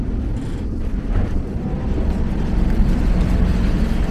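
Steady low rumble of outdoor street ambience along a shopping walkway, with no distinct event standing out.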